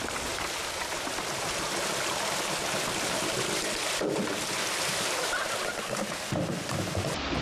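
Water of a stone fountain running and splashing, a steady rush, with two sharp knocks in the second half.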